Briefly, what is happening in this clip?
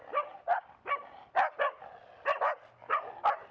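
Several dogs barking rapidly and continuously at a passing cyclist.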